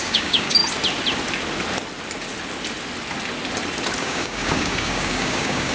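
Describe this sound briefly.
Steady rain falling on leaves.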